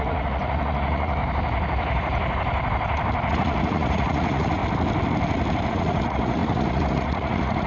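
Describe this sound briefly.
Steady rolling rumble and rattle of an HO scale model train on its track, picked up by a camera riding on a flatcar pushed by the locomotive.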